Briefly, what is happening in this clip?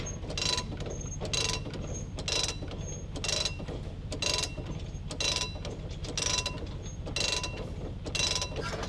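Self-unloading forage wagon discharging grass.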